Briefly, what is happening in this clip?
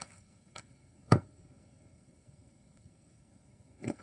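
Plastic CD jewel case handled and turned over in the hands, giving scattered clicks and taps.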